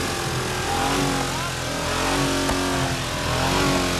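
Ford F-150 pickup engine running with the hood open, its pitch rising and falling a few times as it is revved.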